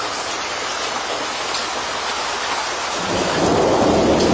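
Floodwater rushing in a torrent down a street, with rain: a steady noise of churning water that turns louder and deeper about three seconds in.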